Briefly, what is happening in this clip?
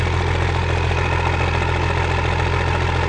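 1989 Cummins 12-valve 5.9 L inline-six diesel starting from cold.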